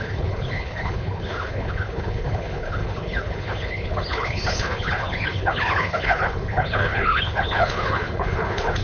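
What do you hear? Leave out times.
Guinea pigs chewing and tugging at fresh corn husks.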